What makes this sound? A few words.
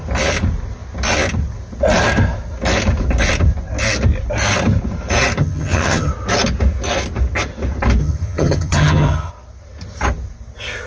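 ratchet wrench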